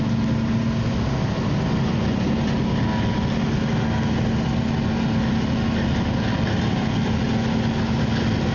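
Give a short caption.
Tractor engine running at a steady speed with an unchanging low drone during silage harvesting.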